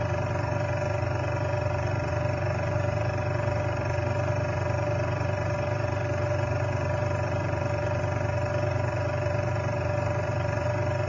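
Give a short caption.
Steady, unchanging machine hum made of several constant tones.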